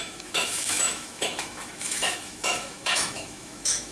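Tableware clattering on a dinner table: an irregular string of knocks and clinks, about two a second, from steel tumblers and plates being handled.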